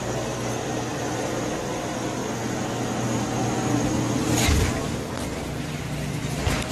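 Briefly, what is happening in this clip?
Handling noise from a phone carried while walking.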